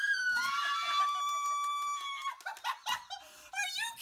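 A woman's long, high-pitched scream of excitement at happy news, held for about two and a half seconds, followed by short bursts of laughter.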